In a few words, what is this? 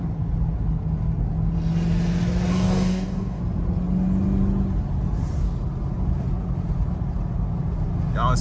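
car engine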